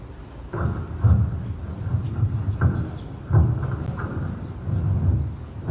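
Handheld microphone handling noise: a run of dull, boomy bumps and rubbing rumbles as the microphone is taken up and gripped, about half a dozen knocks over a few seconds.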